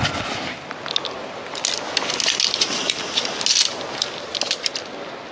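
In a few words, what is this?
tent pack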